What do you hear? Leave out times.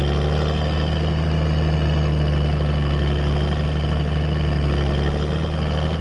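Fendt Vario 920 tractor's straight-piped diesel engine running steadily under load, with a turbocharger whistle over the exhaust note.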